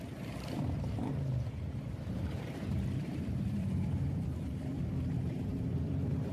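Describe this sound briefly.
A group of big cruiser motorcycles riding past one after another, their engines a steady low drone.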